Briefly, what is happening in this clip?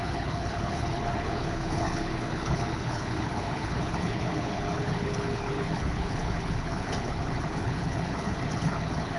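Odakyu Odawara Line commuter train heard from inside the carriage while running: a steady rumble of wheels on track, with a faint whine that slowly shifts in pitch and a few sharp clicks.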